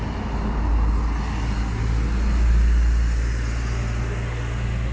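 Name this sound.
car engine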